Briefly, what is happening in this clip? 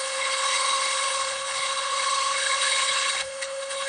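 Handheld rotary tool with a thin pointed bit running at high speed, grinding rust off an old iron horseshoe.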